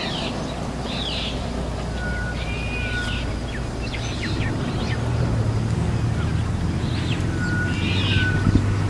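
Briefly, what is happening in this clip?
Wild birds calling.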